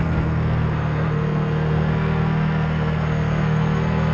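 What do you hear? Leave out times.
Vehicle engine running under steady road noise while driving.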